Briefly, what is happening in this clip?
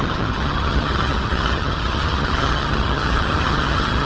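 Fast river whitewater rushing and churning steadily. Wind rumbles unevenly on the microphone.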